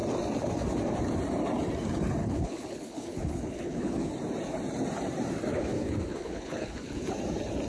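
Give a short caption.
Snowboard sliding and scraping over packed snow at speed, with wind buffeting the phone microphone.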